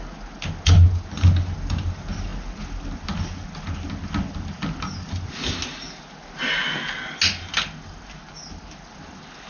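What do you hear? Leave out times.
Scattered metallic clicks and knocks of a spanner working on the top of a Fordson Major's engine.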